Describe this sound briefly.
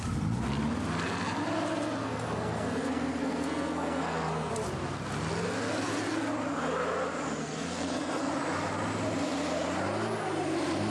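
Diesel pickup truck engine revving up and down over and over as it works in deep mud.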